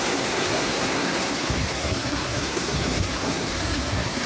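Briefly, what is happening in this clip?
Small mountain stream rushing and splashing down a steep, rocky cascade: a steady noise of running water.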